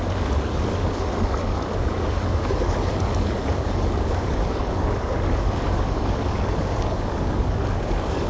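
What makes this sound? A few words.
river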